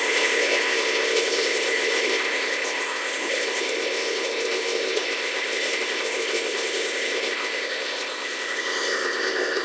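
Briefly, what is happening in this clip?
Hydraulic pump and drive of a 1:14.5 scale RC CAT 345D LME excavator whining steadily with a gear-like rattle as it digs and swings its boom and bucket.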